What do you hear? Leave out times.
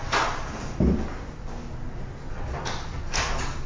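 A door being handled and opened.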